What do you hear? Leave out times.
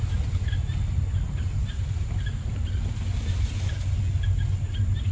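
Forest ambience.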